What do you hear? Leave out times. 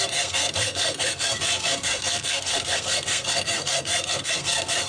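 Hand hacksaw cutting the hardened steel of an old axe head held in a vise: quick, even back-and-forth strokes in three long runs.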